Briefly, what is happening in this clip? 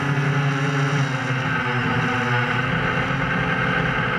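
FPV drone's motors and propellers whirring, picked up by its onboard camera, the pitch rising and falling with the throttle.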